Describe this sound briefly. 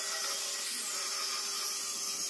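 Handheld circular saw cutting a board lengthwise, its motor running steadily with small regular dips under load.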